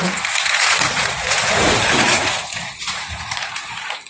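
Rustling and crinkling from a mattress and its packaging being handled up close: a dense crackly noise for about three seconds that fades near the end.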